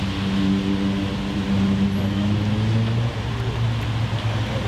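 Twin-turbo 4.0 V8 of an ABT-tuned Audi RS6-R (C8), its petrol particulate filter deleted, running at low revs as the car crawls along, a steady deep drone with a slight change in tone about three seconds in.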